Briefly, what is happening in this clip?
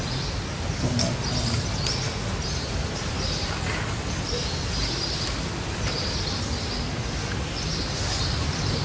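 Outdoor ambience.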